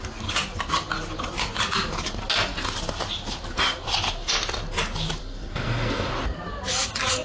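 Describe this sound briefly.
Thin plastic drink bottles being cut and handled.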